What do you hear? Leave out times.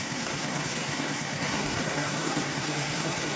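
HighTex 74400 industrial triple-feed (walking-foot) flatbed lockstitch sewing machine sewing heavy tent fabric.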